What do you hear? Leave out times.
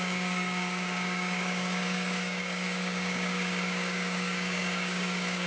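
Countertop blender motor running steadily, blending a thick protein shake of milk, fruit, oatmeal and peanut butter.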